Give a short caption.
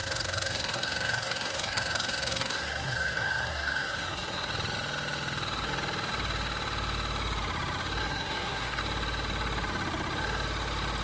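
Reciprocating saw running steadily as its blade cuts along the bottom of a wooden wall frame, with a steady whine.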